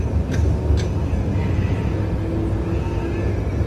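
Steady low background rumble, with a few faint clicks in the first second and a brief faint hum about three seconds in.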